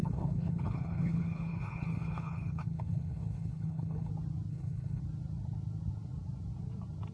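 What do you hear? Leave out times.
A steady low rumbling hum, slowly getting a little quieter.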